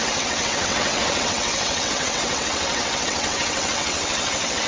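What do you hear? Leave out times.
Sawmill band saw ripping lengthwise through a dry, years-old log: a steady, loud rasp of blade in wood over the machine's running hum.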